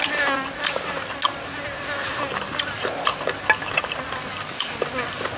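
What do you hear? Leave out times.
A fly buzzing close by, mixed with sharp mouth clicks and short sipping slurps at a small porcelain cup of hot liquid.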